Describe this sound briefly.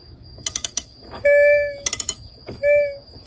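A seized-feeling Briggs & Stratton 26 hp Intek V-twin being turned over by hand with a large ratchet on the flywheel nut: sharp ratchet clicks and knocks, with six short squeaks in pairs as the engine turns. The squeaks come from an engine whose combustion chamber filled with rainwater through the exhaust and rusted.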